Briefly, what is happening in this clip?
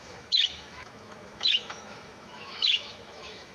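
A bird chirping.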